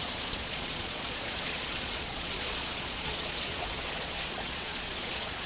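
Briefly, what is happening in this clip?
Alcantara river flowing: a faint, steady rush of water.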